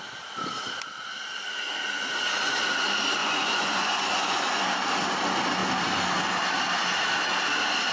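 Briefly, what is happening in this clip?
JR East Joban Line electric train passing at speed.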